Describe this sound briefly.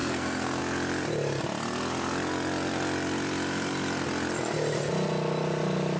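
Off-road buggy's engine running as it is driven along a dirt trail.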